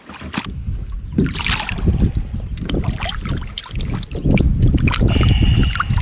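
A hooked lake trout splashing at the surface beside a canoe as it is netted, with irregular knocks and sloshes against the boat over a heavy low rumble on the microphone.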